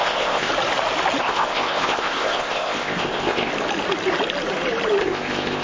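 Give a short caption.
Shallow stream water running over rocks, a steady rush that jumps in loudness at a few abrupt cuts.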